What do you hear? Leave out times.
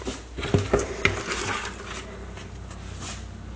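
Small plastic notched trowel scraping tile mastic across a textured wall in a series of short strokes.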